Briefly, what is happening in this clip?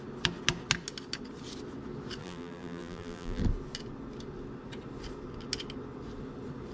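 Screwdriver tip clicking, tapping and scraping against a steel snap ring and the A/C compressor pulley as the ring is worked into its groove: irregular sharp metallic clicks over a steady low hum.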